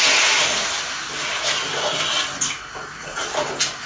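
Sizzling in a pot of frying chicken dies away over the first second or so as the added broth cools the pan. After that come a few faint knocks of a wooden spoon stirring in the pot.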